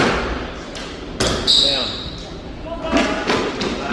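Squash ball struck by rackets and hitting the court walls: sharp, echoing cracks just after the start and again about a second and a half later. A high squeak of a shoe on the wooden court floor follows the second crack and lasts about half a second.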